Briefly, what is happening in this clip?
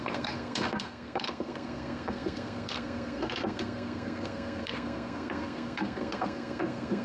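Steel parts and hand tools of a 6T45E automatic transmission clinking and knocking at irregular intervals as the unit is taken apart, over a steady low hum.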